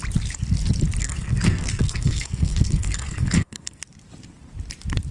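Hands swishing and sloshing rice in water in a plastic basin as it is washed, stopping abruptly about two thirds in. Faint crackling from a wood fire follows.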